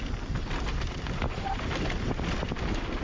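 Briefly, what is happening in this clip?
Wind buffeting a helmet or action camera's microphone as a mountain bike rolls fast down a dirt jump trail, with tyres on loose dirt and short knocks and rattles from the bike over the bumps.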